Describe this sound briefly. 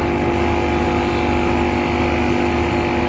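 2-in-1 LCD separator and bubble remover machine running: a steady mechanical hum with several fixed tones that holds unchanged throughout.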